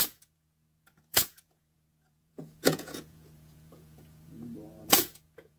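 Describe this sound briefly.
Brad nail gun firing nails into wooden boards.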